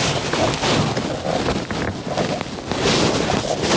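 Rustling and scraping handling noise as a small screwdriver is worked in behind a VW New Beetle's steering wheel to lever down the spring clip that holds the airbag. It grows louder near the start and again about three seconds in.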